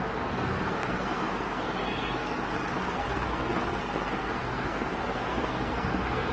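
Steady road traffic noise with no rise or fall.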